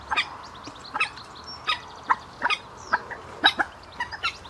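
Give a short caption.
Common moorhen calling.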